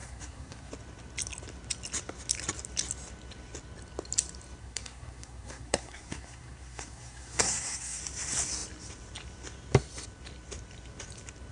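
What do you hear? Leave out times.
Close-up chewing and crunching of a raw vegetable salad, coming in bursts of crisp crunching, with scattered sharp clicks of cutlery against the plastic container.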